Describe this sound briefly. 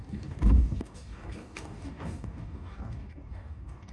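A sheep bleats.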